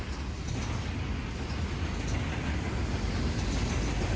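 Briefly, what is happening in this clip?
Freight train cars (tank cars, boxcars and intermodal cars) rolling past: a steady deep rumble with wheels clicking over the rails.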